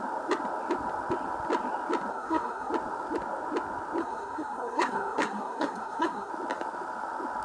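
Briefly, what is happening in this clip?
Fetal heartbeat played through a BabyBeat fetal Doppler's speaker.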